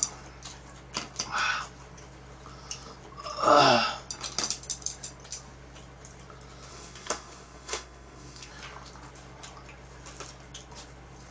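Table eating sounds: chopsticks clicking against dishes and plastic containers, scattered throughout over a steady low hum. About three and a half seconds in comes the loudest sound, a short vocal sound that falls in pitch.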